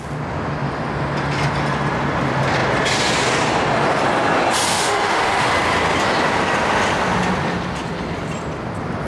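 A vehicle passing on a street, a low engine hum under a broad rushing noise that swells to a peak about halfway through and then fades. Two short bursts of high hiss come near the middle.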